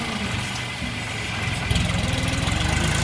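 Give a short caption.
John Deere tractor's diesel engine running under loader work, its speed rising and falling as the front loader is worked.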